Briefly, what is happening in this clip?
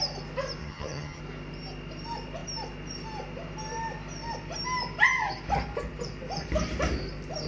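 A litter of White Swiss Shepherd puppies yelping and whining.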